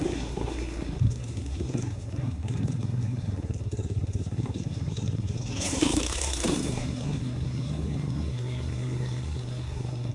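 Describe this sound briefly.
ATV engine running as the quad is ridden over a rough dirt trail, with scattered knocks and scrapes along the way.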